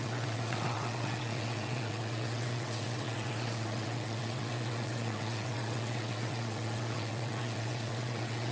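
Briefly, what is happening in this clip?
A steady low hum with a faint even hiss, unchanging throughout; no distinct snips, clicks or knocks stand out.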